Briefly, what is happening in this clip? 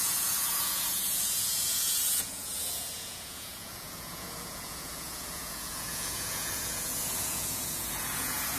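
CNC plasma cutter torch cutting steel plate: a loud, steady hiss from the arc and its air jet.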